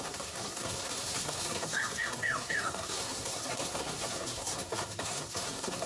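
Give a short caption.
A flock of young Budapest high flyer pigeons feeding together at wooden trough feeders: a steady clatter of pecking and wingbeats with cooing.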